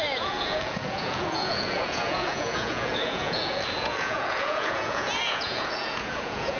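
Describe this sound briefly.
Live basketball game sound in a gym: a basketball being dribbled on a hardwood floor, with players' and spectators' voices and a few short, high shoe squeaks.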